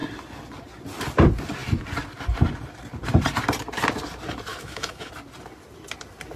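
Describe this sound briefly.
Rustling and handling of plastic Chalk Couture transfer sheets.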